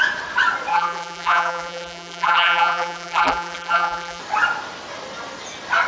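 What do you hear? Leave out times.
A dog barking repeatedly.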